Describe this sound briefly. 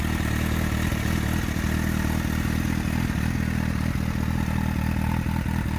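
Honda CBR1000RR's inline-four engine breathing through a Moriwaki slip-on muffler. It idles steadily.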